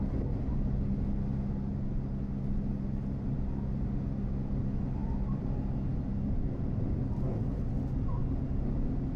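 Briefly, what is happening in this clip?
Running noise of a JR West 225-series 100 subseries electric train heard on board: a steady low rumble of wheels on rail with a constant hum from the traction motors.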